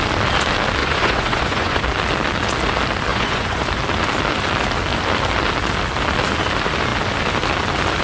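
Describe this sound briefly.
Steady rain falling and pattering on surfaces.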